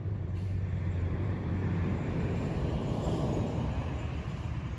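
A motor vehicle passing by, with engine and tyre noise that swells to its loudest about three seconds in and then fades, over a low steady hum.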